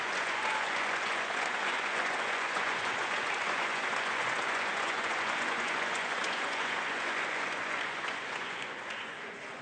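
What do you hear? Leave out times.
Audience applauding in a theatre.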